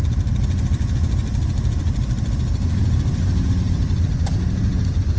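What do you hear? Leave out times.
Quad bike (ATV) engines running: a steady idle close by, with the engine note swelling up and down as riders throttle on the loose dirt climb.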